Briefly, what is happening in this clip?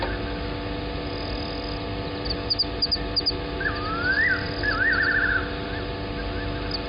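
Frogs calling.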